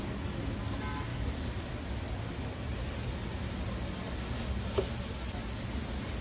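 Steady low rumble of street traffic. A few cleaver chops on a wooden chopping block cut through it, the clearest about five seconds in.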